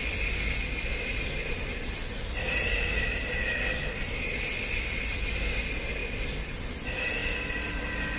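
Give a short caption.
Ambient soundtrack of steady hiss under a pair of high held tones.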